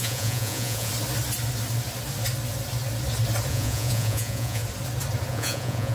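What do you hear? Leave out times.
Diced potatoes sizzling in oil in a steel kadai while a steel spoon stirs and scrapes the pan.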